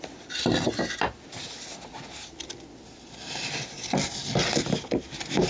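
Wooden boards being handled on a workbench around a clay slab: two sharp knocks about a second in, a scraping rub, then a quick run of about five knocks near the end as boards are lifted and set down.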